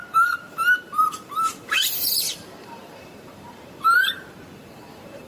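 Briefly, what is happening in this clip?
Infant macaque giving short, high chirping calls, the cries of a frightened baby.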